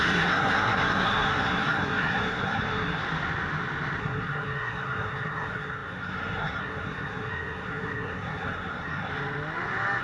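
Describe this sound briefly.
Snowmobile running along a packed snow trail, its engine and track making a steady loud noise.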